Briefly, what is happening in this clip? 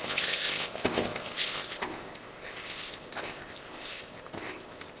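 Washed raw rice, still wet with its rinse water, being poured from a sieve into a large pot of simmering tomato stew: a wet pouring and trickling.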